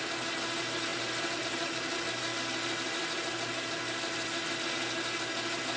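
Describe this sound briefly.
JET metal-turning lathe running steadily, its motor and geared headstock giving an even mechanical hum with several steady tones, as it turns a test bar between centers.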